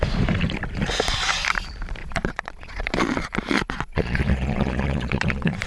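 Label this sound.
underwater river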